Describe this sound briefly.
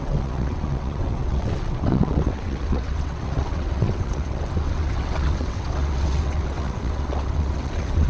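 Wind buffeting the microphone over the wash of waves against a fishing boat's hull, a steady low rush.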